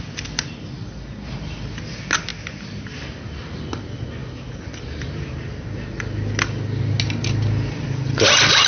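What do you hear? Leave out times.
An old Makita angle grinder being handled and pried apart with a small screwdriver: faint metal clicks and scrapes.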